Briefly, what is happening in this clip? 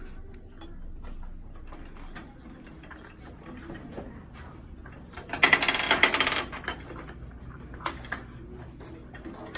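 Hard plastic cups clicking and tapping as they are picked up, stacked and set down on a wooden table, with craft sticks laid between them.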